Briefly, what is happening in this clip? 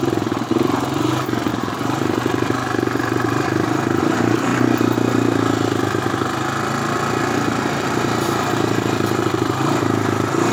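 Honda ATV engine running steadily as the quad goes down a steep, rocky trail.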